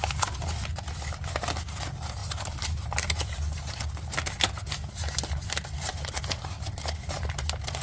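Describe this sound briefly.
Paper crinkling and rustling as a pleated sheet of origami paper is folded and creased by hand.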